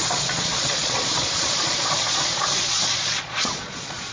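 Banner sheet being pulled out of a retractable banner stand's roller base, a steady hissing rub of the sheet sliding over the aluminium roller, easing off near the end.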